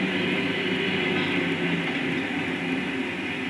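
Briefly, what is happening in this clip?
Steady mechanical running of a heavy engine, swelling slightly in level.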